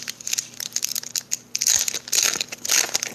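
Foil Pokémon booster pack being torn open and crinkled in the hands: an irregular string of sharp crackling rustles, loudest about one and a half to three seconds in.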